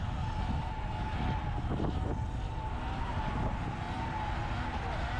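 Sur-Ron X electric dirt bike's motor whining at one steady high pitch that wavers slightly with the throttle, as the bike is ridden on its rear wheel, over heavy wind rumble on the helmet camera.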